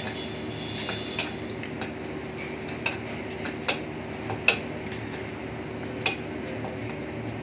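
Sparse light clinks and taps of kitchen things, about nine in all, one near the start ringing briefly, as naan dough is pressed flat by hand on a wooden board, over a steady faint hum.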